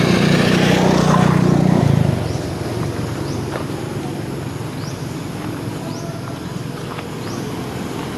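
A motor vehicle passing, loudest a half to one and a half seconds in with a steady low hum and fading out by about two and a half seconds in. Then quiet outdoor ambience with short high chirps every second or so.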